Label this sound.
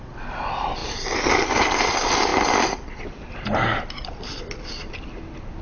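noodle slurping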